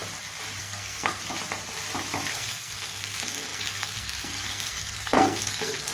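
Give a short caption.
Pav bhaji vegetable mash sizzling in butter in a nonstick kadai while a wooden spatula stirs and scrapes it, in irregular strokes over a steady sizzle.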